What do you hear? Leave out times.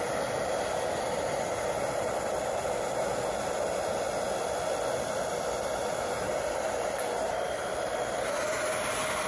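Hand-held hair dryer running steadily, a rushing blow of air over a constant hum.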